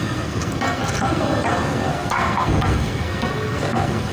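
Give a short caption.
Workshop clatter: a stream of light metal taps and knocks.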